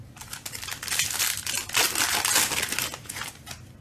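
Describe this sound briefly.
Foil wrappers of Panini Mosaic football card packs being torn open and crinkled by hand, in repeated bursts with short quiet gaps, as the cards are pulled out.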